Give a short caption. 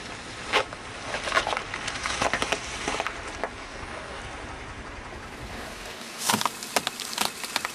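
A car's tyre rolling over and crushing brittle objects, giving scattered sharp cracks and crunches over the car's low rumble.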